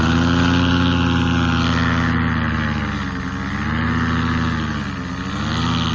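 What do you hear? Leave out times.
Paramotor trike engine idling steadily.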